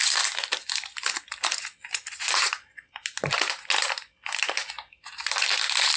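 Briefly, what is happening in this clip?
Foil candy wrappers from Gushers and Fruit by the Foot packets crinkling and tearing in long stretches, with a few knocks on the table.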